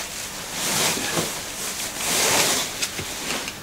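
Rustling of jackets being handled, a navy puffer and nylon shell coats: soft swells of rustle, the loudest about two to three seconds in.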